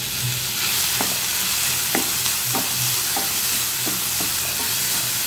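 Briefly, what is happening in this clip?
Finely chopped onion frying in hot oil in a kadai, with a steady sizzle.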